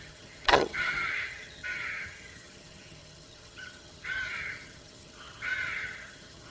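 Crows cawing: about half a dozen short, harsh caws spread over several seconds. A single sharp knock comes about half a second in.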